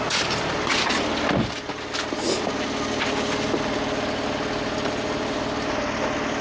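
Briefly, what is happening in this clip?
A few clicks and knocks.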